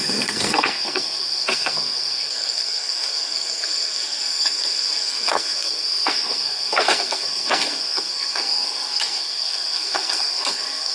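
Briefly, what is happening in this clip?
Steady, high-pitched insect chorus, a continuous trill.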